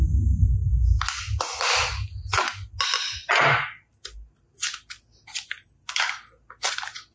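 Hands squeezing and handling a soft rubber bone-shaped squishy toy close to the microphone: a low thudding rumble with noisy crunches over the first few seconds, then a run of short, sharp bursts about every half second.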